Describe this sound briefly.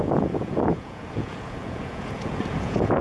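Wind buffeting the microphone in uneven gusts, with several brief lulls.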